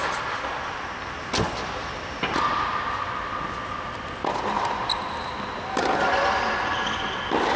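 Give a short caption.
Tennis balls being struck by rackets and bouncing on an indoor hard court during a practice rally.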